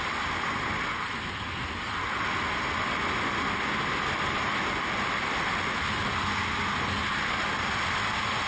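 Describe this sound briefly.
Jet ski under way at speed.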